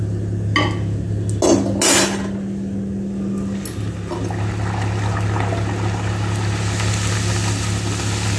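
A metal utensil clinks sharply twice against a kadhai, then hot oil sizzles as a puri deep-fries, the sizzle growing stronger near the end. A steady low hum runs underneath.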